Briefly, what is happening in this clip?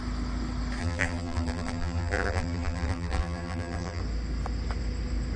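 Steady high-pitched chirring of insects in dry scrub.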